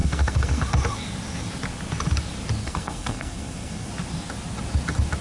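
Computer keyboard being typed on and backspaced: a faint, irregular run of key clicks, with the loudest keystrokes about a second in and near the end.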